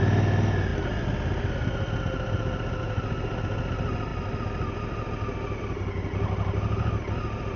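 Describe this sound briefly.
Honda Africa Twin's parallel-twin engine running under a rider's throttle, its pitch rising and falling several times as it accelerates and eases off.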